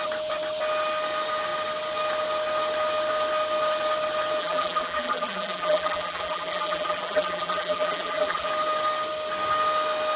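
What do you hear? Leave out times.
Small CNC router engraving a copper-clad PCB: the spindle motor whines at one steady pitch while the stepper motors buzz in quick, uneven bursts as the head moves.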